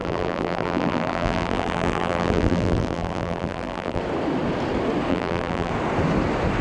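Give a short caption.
Whitewater rapids rushing around a kayak running a steep, rocky drop: a loud, unbroken churning rush with uneven surges, water and spray buffeting the action camera's microphone.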